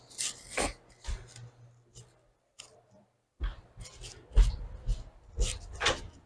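Scattered knocks, clicks and rustles of a person moving about and handling objects, in two bunches with a short lull between them; the sharpest knock falls about halfway through.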